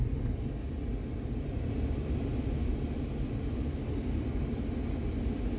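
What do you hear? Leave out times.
Steady low rumble of a car driving along a mountain road, heard from inside the cabin: engine and tyre noise.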